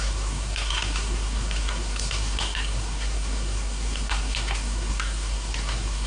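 Computer keyboard being typed on: faint, irregular keystrokes as a line of code is entered.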